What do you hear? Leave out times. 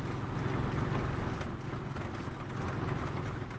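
Small vehicle engine running steadily as the vehicle drives along a road, with wind and road noise; the loudness swells and dips a little.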